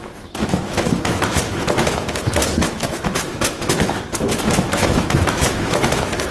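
A dense run of sharp, irregular clicks and knocks, several a second, from a film soundtrack.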